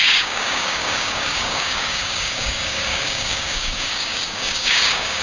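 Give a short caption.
A dog grooming dryer (high-velocity blower) blowing air through a black dog's coat: a steady hiss with a thin motor whine.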